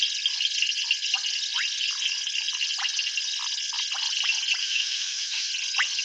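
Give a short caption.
Night chorus of frogs and insects: a dense, steady, high-pitched trilling with many short clicks and chirps.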